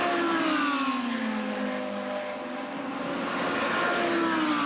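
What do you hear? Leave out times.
Lamborghini Huracán GT3 race cars' V10 engines at race pace, several passes in a row.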